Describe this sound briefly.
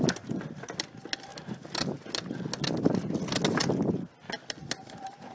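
Mountain bike riding down a dirt forest trail, heard from a camera on its handlebar: a loud rush of wind and tyre rumble, with sharp rattling clicks from the bike over bumps.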